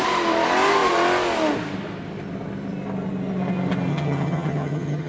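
A car: loud engine noise wavering up and down in pitch for about two seconds, then dropping to a steady low running hum.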